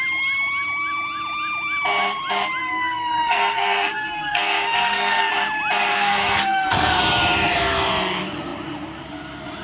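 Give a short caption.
Fire truck siren wailing, its pitch sweeping up sharply and sagging slowly again and again.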